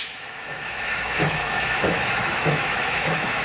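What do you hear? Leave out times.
Andrew Barclay 0-4-0 saddle tank steam locomotive moving off with its cylinder drain cocks open.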